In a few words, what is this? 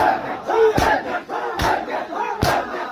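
chest beating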